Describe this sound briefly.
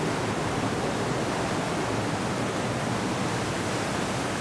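Steady, loud rush of a waterfall about 15 metres high falling onto rocks, with water cascading over boulders below it.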